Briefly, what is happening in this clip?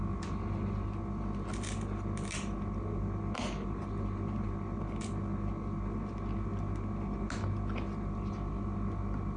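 A few sharp clicks and light taps from small tools and fingers handling parts inside an opened MacBook Air A1466.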